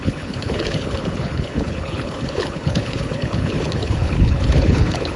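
Motorcycles riding along a bumpy dirt track: engine running under a low, uneven rumble of wind on the microphone, louder about four and a half seconds in.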